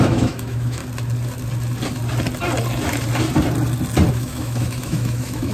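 Soft kitchen handling sounds as shredded cheese is sprinkled and patted onto a tortilla in a frying pan, with a sharp knock just after the start and another about four seconds in, over a steady low hum.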